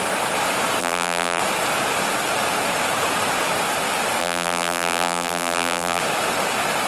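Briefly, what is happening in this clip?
Steady rushing of flowing stream water, with no duck calls heard.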